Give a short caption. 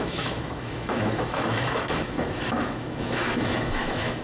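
Tableware clinking at a dinner table: bowls set down on plates and spoons tapping and scraping in bowls.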